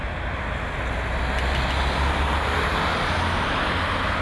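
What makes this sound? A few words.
traffic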